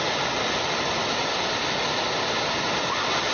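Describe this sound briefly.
Wind rushing on the microphone of a Yamaha XMAX 300 scooter riding at speed, with the scooter's running faintly underneath, slowly growing louder.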